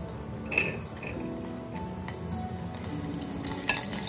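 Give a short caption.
Garlic, shallots and ginger sizzling in hot oil in a clay casserole pot, with a utensil clinking and scraping against the pot as they are stir-fried.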